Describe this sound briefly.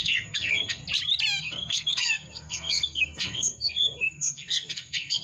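Long-tailed shrike singing: a rapid stream of high, chattering notes with a few short pauses.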